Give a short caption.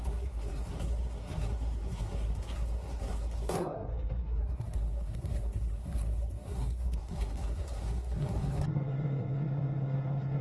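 Mopar 318 small-block V8 running steadily, heard close up under the hood.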